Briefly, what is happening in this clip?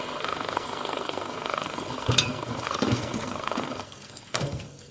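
Electric food processor motor running as it chops onion.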